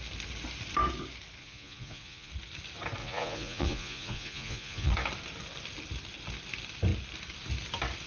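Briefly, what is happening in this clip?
Diced boiled potatoes frying in a pan with a steady high sizzle, while a metal spatula stirs and turns them, scraping and knocking against the pan now and then.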